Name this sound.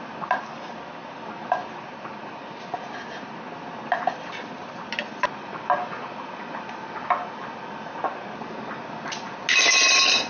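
food prep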